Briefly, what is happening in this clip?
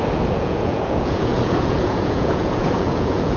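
Wind buffeting the microphone over waves washing against jetty rocks.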